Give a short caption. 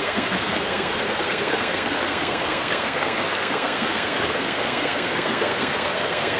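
Steady rush of flowing creek water.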